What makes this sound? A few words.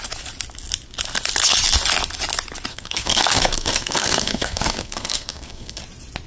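card pack wrapper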